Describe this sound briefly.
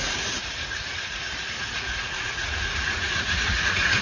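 Battery-powered Plarail toy shinkansen trains running on blue plastic track: a small electric motor and gearbox whirring, with light clicks.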